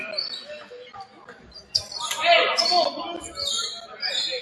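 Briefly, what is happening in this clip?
Basketball gym sounds during a stoppage.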